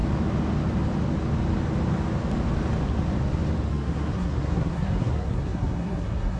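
Jeep driving slowly along a rough sandy dirt trail: a steady rumble of engine and tyres.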